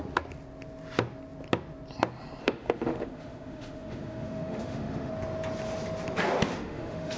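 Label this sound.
handling noise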